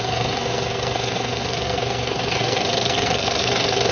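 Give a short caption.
Cinema film projector running.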